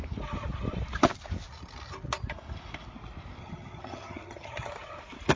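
Stunt scooter wheels rolling over concrete with a low rumble, broken by a few sharp clacks of the scooter hitting the ground, the loudest about a second in.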